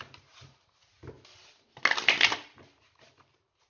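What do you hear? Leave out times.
A deck of oracle cards being shuffled by hand, the cards riffling and slapping together in several short bursts with pauses between.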